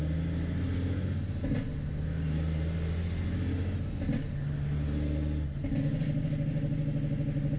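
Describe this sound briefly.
Dump truck's diesel engine and exhaust heard from inside the cab while driving. The engine note rises and drops in steps several times as the driver works through the gears.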